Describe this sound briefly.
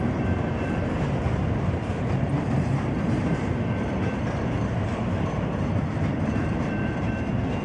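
CN double-stack intermodal freight train's container well cars rolling past close by, a steady loud rumble of wheels on rail with clickety-clack, with faint high-pitched tones now and then.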